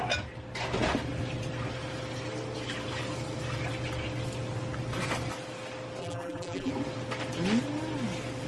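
Eating sounds: wet chewing and a metal spoon clicking against a bowl, over a steady low hum. A brief hummed "mm" comes near the end.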